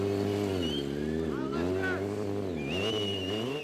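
Stunt motorcycle engine revving up and down again and again as the rider throws it into wheelies and stoppies, the pitch dropping and climbing several times.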